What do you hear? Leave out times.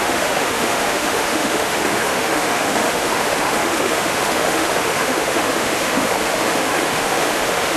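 Steady rush of flowing water from a gently falling waterfall and its clear mountain stream, even and unbroken throughout.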